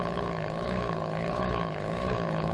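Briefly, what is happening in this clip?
Small two-stroke engine running on hydrogen gas, its speed surging up and down unevenly.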